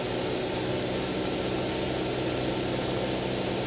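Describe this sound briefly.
Cessna 172N's four-cylinder piston engine and propeller heard from inside the cockpit: a steady drone over rushing air noise on short final.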